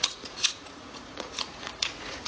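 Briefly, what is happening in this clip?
Close-up eating sounds: chewing and lip smacks, with many short, sharp, irregular clicks and some rustling of the plastic food pouch.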